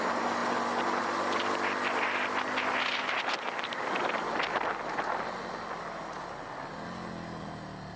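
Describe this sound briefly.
Kuba Nevada 250 twin-cylinder motorcycle engine running on the move.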